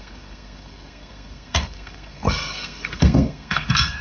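After a quiet second or two, a few sharp clicks and a brief rustle of hands handling wires and tools in a metal amplifier chassis, with a quick cluster of clicks near the end.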